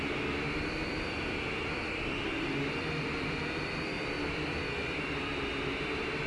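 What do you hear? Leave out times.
RC quadcopter's electric motors and propellers whirring close to the microphone, their pitch wavering up and down as the throttle keeps correcting in flight, with wind noise underneath.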